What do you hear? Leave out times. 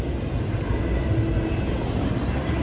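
Double-stack intermodal freight train's container well cars rolling past.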